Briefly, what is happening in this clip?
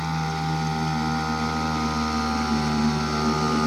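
Outboard motor on an inflatable PVC boat running at steady cruising speed as the boat passes.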